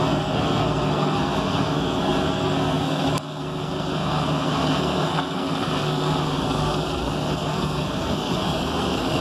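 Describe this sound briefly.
Several city transit buses idling in a queue: a steady low engine drone.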